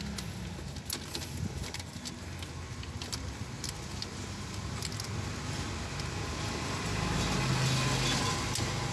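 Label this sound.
cable handling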